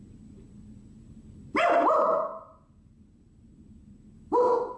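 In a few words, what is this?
dog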